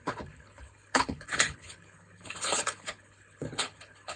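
Handling noise of small objects being moved about on a desk: a string of light taps and clicks, with a short rustle about two and a half seconds in.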